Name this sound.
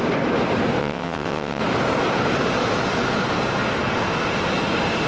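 jet engine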